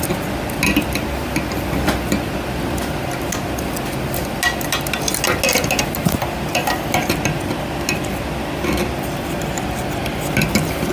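Scattered light clicks and taps of plastic Lego pieces being handled and their leg joints moved, with a cluster of louder clicks about five and a half seconds in, over a low steady room hum.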